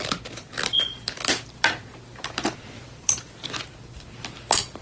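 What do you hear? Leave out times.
SD card retail package being torn and picked open by hand, with scattered crinkles, small tears and clicks of plastic and card at irregular intervals.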